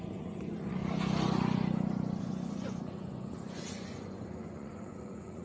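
Motor vehicle engine running with a steady low hum. It swells louder about one to two seconds in, then slowly fades.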